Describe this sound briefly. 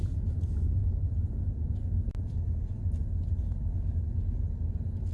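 Car cabin rumble while driving slowly over an unpaved road: a steady low rumble of tyres and engine.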